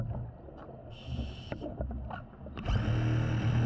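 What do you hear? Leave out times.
Diver breathing underwater.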